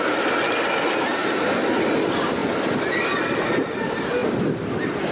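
Chance Rides Hyper GT-X steel roller coaster train running along its steel track, a steady loud rumble of the wheels on the rails.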